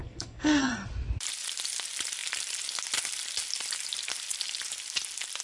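Food frying on a griddle: a steady sizzle full of small irregular crackles and pops, cutting in abruptly about one and a half seconds in.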